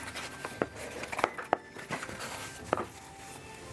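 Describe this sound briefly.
Wooden spatula working sticky mochi dough in a metal bowl.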